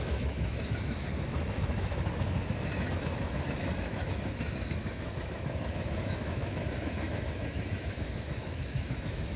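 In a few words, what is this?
freight train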